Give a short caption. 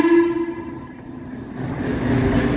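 Chesapeake & Ohio 1309, a 2-6-6-2 Mallet steam locomotive, rumbles steadily as it approaches.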